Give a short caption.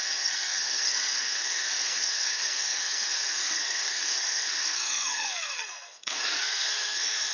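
Electric drill spinning a hone on a long rod inside a small model steam engine cylinder bore, running with a steady high whine.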